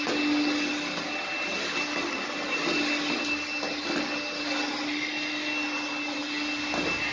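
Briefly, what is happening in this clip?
Makita 18V cordless vacuum cleaner running steadily, a constant motor whine over the rush of suction, with a few light clicks.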